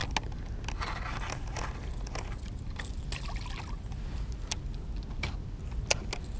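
Water splashing and trickling with scattered short clicks and scrapes, over a steady low rumble.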